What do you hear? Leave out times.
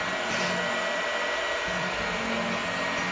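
Electric straight-knife cloth cutting machine running as it cuts through a stack of fabric: a steady motor hum and hiss with a thin high whine.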